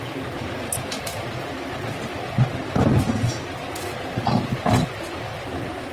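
Knocks and clatters of plastic bulb parts and hand tools being handled and set down on a table, in two clusters about three and four and a half seconds in, over steady background noise.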